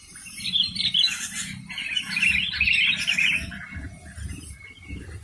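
Sooty-headed bulbuls (kutilang) chattering in two loud bursts, about half a second in and again around two and a half seconds in, with softer calls between: bulbuls squabbling around a decoy bird.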